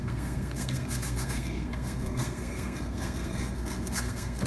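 Paintbrush bristles scrubbing acrylic paint onto a stretched canvas in short, repeated scratchy strokes, over a faint steady low hum. A brief louder rasp comes near the end.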